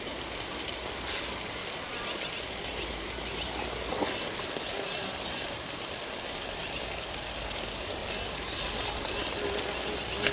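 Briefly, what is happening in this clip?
Small hand hoe chopping and scraping soil around cabbage seedlings.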